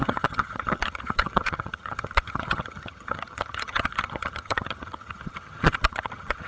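Heavy rain shower: drops land close by as rapid, irregular sharp taps over a steady hiss of rain.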